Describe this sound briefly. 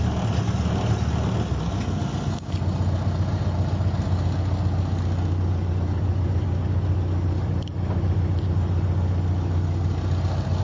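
1929 Ford Model A's four-cylinder flathead engine idling steadily after a cold start.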